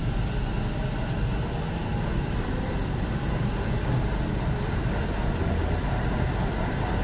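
Namma Metro train heard from inside the coach, running with a steady low rumble as it pulls out of an elevated station.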